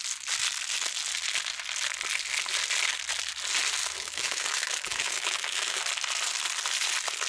Sound effects > Objects / House appliances
OBJPack Cellophane2
Handling and crushing cellophane food packaging by hand in a small office.